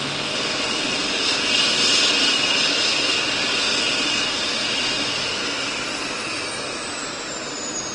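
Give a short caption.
Helicopter running on the ground.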